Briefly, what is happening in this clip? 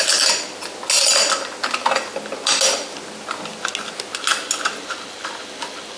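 Irregular metallic clinks, taps and scrapes in scattered clusters as a sewing-machine lamp fitting is handled and worked into place against the metal head of a MERCEDES HA-1 Class 15 sewing machine.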